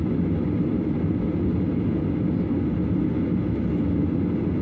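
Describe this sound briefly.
Airliner's jet engines heard from inside the passenger cabin as a steady, unbroken low drone while the plane taxis toward the runway before take-off.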